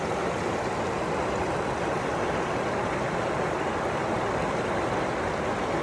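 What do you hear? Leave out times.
Mountain stream rushing over a rocky bed: a steady, even rush of water.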